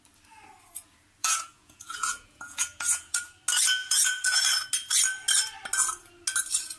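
Metal spoon scraping and clinking against stainless-steel bowls while spooning out a spiced oil marinade, the strikes ringing briefly. The clinks start about a second in and come thick and fast from about halfway on.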